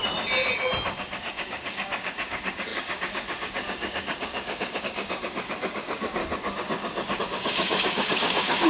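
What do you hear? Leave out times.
Steam-hauled heritage train carriages running along the track.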